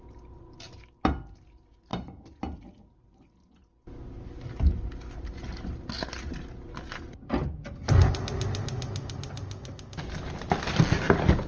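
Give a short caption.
Kitchen handling sounds: light knocks and clinks as a steel mesh strainer and a plastic colander tip noodles, mushrooms and greens into a pot.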